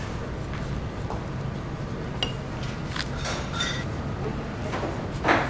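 Kitchen background: scattered clinks of dishes and utensils over a low steady hum, with a louder clatter about five seconds in.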